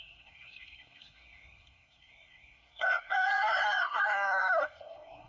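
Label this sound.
rooster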